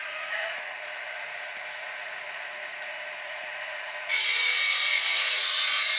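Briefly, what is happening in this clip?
Woodland Mills bandsaw-blade sharpener running with a steady whir.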